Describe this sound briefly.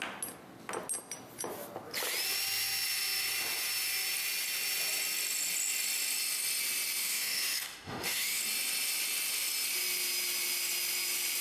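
Cordless drill fastening a steel newel-post mounting plate to a wood floor.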